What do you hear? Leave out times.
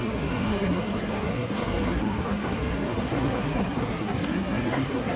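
Container freight train rolling past at speed, its wagons and wheels making a steady rumble.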